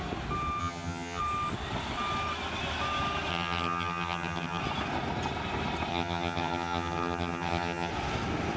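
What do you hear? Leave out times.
Diesel bulldozer working, its engine running steadily under load.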